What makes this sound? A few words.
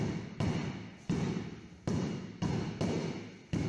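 sword strikes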